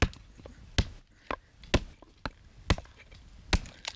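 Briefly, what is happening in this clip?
A small axe splitting a piece of dry firewood on a wooden board.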